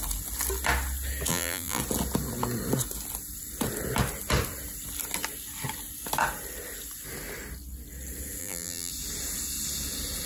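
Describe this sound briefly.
Cotton candy and a glass being handled.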